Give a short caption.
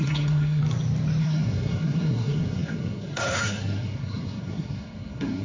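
Thick milky agar-agar mixture trickling and dripping from a tilted saucepan into a plastic container, while a spoon scrapes the pan. The spoon gives several short sharp taps against the stainless-steel pan.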